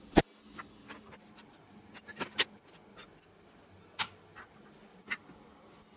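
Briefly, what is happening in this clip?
Steel parts and tools being handled and set down on a steel welding table: scattered sharp clicks and knocks at irregular intervals, over a faint steady hum.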